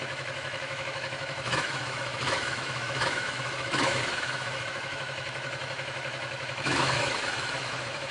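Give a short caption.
The 2016 Kawasaki Vulcan S 650's parallel-twin engine, fitted with a Danmoto Highwayman aftermarket exhaust, is cold-started.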